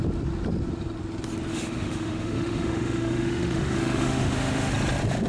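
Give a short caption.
A small motor vehicle's engine running at a steady, even speed.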